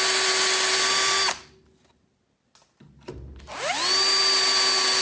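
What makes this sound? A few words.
drill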